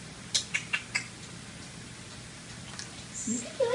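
A pit bull mix gives a brief, high whine that rises in pitch near the end. Before it, in the first second or so, come four light ticks.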